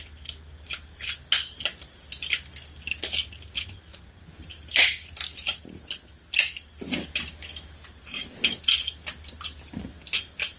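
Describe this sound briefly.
Hard plastic Transformers Constructicon figure parts being handled and fitted together: irregular small clicks and snaps.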